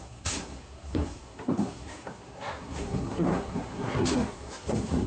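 Kitchen cabinets being opened and shut: a string of irregular light knocks and clicks.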